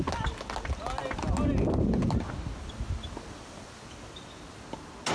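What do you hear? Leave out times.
Tennis ball sounds on an outdoor hard court: scattered sharp knocks of the ball bouncing.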